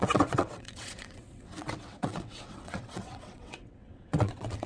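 A plain cardboard box and its packaging being handled and opened by hand: rustling, scraping and tearing. It is loudest in the first half second and again about four seconds in.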